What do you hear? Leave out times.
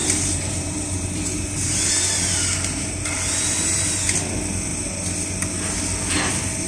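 Steady hum of a leather lamination machine.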